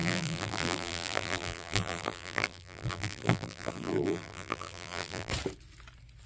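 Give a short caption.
Plastic mailer, cardboard box and bubble wrap crinkling and rustling as they are handled, with scattered light clicks.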